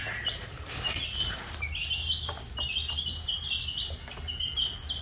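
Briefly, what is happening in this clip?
A brood of chicks peeping continuously, many short high chirps overlapping one another, with a few sharp taps scattered through.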